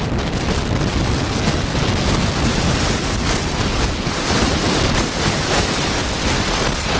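Strong wind buffeting the camera's microphone: a loud, steady rumbling rush with no break.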